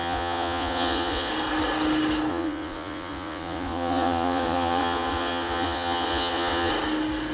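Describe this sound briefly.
A wood lathe turns a small wine-stopper blank while a hand-held turning tool cuts it, peeling off shavings with a hissing scrape.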